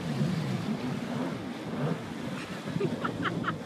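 Kawasaki stand-up jet ski's engine running with its pitch wavering up and down, then fading out about one and a half seconds in as the ski tips over, leaving water splashing and wind noise. Near the end come three short high-pitched yelps.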